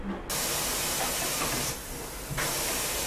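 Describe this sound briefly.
Metal clanks and knocks of tyre-changing work.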